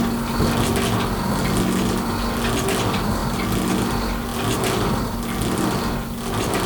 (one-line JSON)
{"title": "Rue du Temple, La Ferté-Vidame, France - La Ferté Vidam - Église St-Nicolas", "date": "2019-11-15 11:00:00", "description": "La Ferté Vidam (Eure-et-Loir)\nÉglise St-Nicolas\nLa volée Tutti", "latitude": "48.61", "longitude": "0.90", "altitude": "250", "timezone": "Europe/Paris"}